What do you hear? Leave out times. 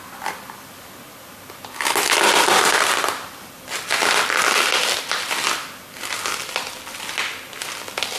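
Boot soles stomping on crunchy bread sticks and crushing them. A few separate crunches come first.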